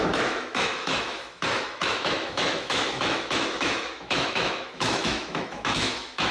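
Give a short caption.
Tapping block knocking laminate floor planks together along a whole row.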